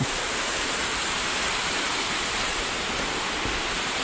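Steady rushing of a waterfall, with a brief falling-pitched sound right at the start.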